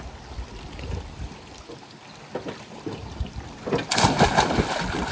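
Lake water lapping quietly against a floating dock, then a splash about four seconds in as a person dives off the dock into the lake.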